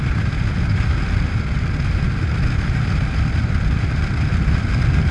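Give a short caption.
Honda NC700X motorcycle's parallel-twin engine running steadily under way, mixed with steady wind rush on the microphone.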